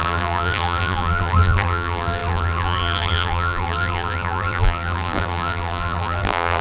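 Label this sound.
siren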